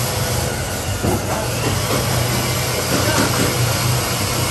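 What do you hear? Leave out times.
Steady hiss over a low machine hum.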